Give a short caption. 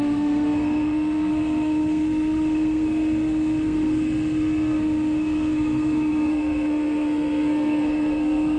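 Onboard sound of a race motorcycle's engine held at high revs under a steady rush of wind noise.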